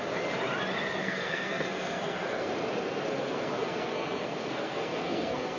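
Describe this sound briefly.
Steady, dense background noise of a busy exhibition hall. Now and then come brief high electric whines that rise and fall, from the RC model machines' motors.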